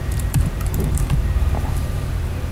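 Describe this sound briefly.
Computer keyboard typing: irregular keystroke clicks.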